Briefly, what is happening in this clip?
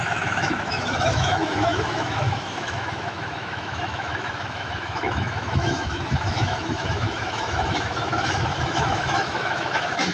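John Deere 5050D tractor's diesel engine running steadily as the tractor drives over a spread of maize cobs on a tarp.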